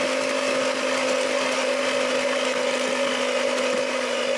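Electric hand mixer running at a steady speed with a constant whine, its hooks working a stiff, crumbly dough of flour, butter, sugar and egg in a plastic bowl.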